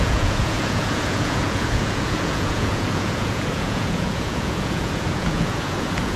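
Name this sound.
waterfall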